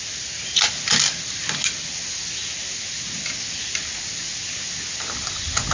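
Sharp metallic clicks of a bolt-action rifle's bolt being worked, a Winchester Model 70 in 7mm Remington Magnum: four clicks within about a second, then a couple of faint clicks near the end.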